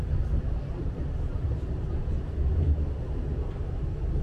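Low, uneven rumble of a tram running, heard from inside the car.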